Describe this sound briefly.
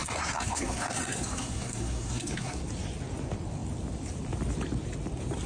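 Dogs wading and splashing through a shallow muddy puddle, water sloshing around their legs.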